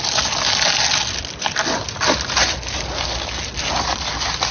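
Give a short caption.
Reflectix foil-faced bubble insulation panel crinkling as it is pushed and pressed by hand into a car door's window frame, with irregular crinkles and small crackles throughout.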